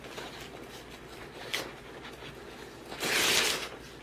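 Sheets of white paper rustling and being torn by hand, with one loud tear lasting about half a second a little past three seconds in.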